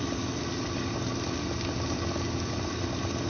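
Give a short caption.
Covered pot of snake gourd and potato cooking over a gas burner: a soft, steady simmering hiss under a glass lid, with a low steady hum beneath it.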